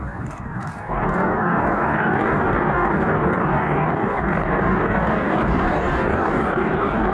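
Soyuz rocket engines at launch. A quieter rushing noise steps up abruptly about a second in to a loud, steady, deep roar that holds as the rocket lifts off and climbs.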